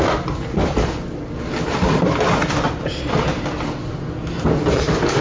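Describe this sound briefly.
Toy packaging being pulled open by hand: crinkling and rustling of plastic and cardboard, with several sharp clicks and knocks.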